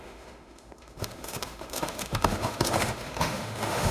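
Cardboard box being handled and fitted down as a cover over a foil-lined tray: a run of light scrapes, taps and knocks, the loudest knock just before the end.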